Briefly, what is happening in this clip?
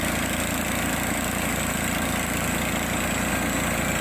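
Norwood LumberPro HD36 portable sawmill's engine running steadily at a constant speed.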